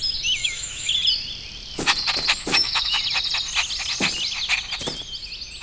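Garden ambience of small birds chirping and twittering, with light taps roughly every half second to second from about one and a half seconds in.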